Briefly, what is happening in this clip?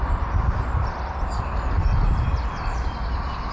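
River water rushing steadily, with wind rumbling on the microphone.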